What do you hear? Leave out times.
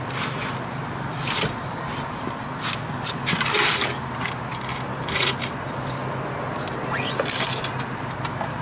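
Irregular scrapes, clatters and rustles of hands working around a motorcycle's main stand, as a wooden board is set under it on paving stones, over a steady low background hum.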